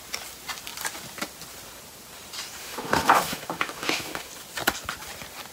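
Paper rustling as a picture book's page is turned and the book handled: a few faint clicks, then a louder rustle about two and a half seconds in and softer crackles after it.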